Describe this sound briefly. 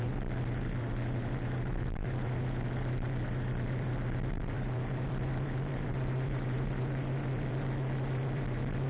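Kawasaki ZX-10R's inline-four engine through a de-catted aftermarket exhaust, loud and holding a steady pitch as the bike cruises at constant speed.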